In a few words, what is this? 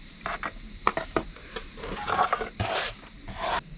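scraping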